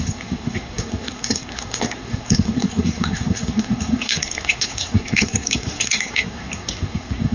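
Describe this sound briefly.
Tabby cat eating liverwurst close up: faint, wet licking and chewing, with rapid smacking pulses and fine clicks of tongue and teeth on the soft sausage.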